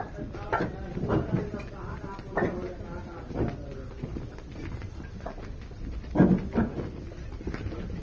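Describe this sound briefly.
Fired clay bricks clacking against one another in many sharp, irregular knocks as they are handled and carried, with people's voices calling out at times.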